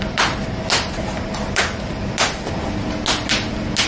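Plastic press-stud snaps on a cloth nappy being clicked one after another: about seven sharp clicks at uneven intervals.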